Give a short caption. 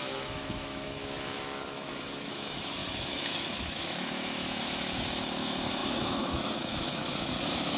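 RC model Gee Bee airplane's engine and propeller running in flight, the pitch bending up and down as it flies around.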